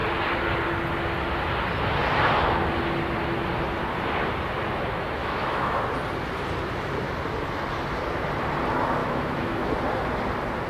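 Jet engines of a WestJet Boeing 787 Dreamliner, a steady roar as the airliner rolls down the runway after landing, heard from beside the airfield.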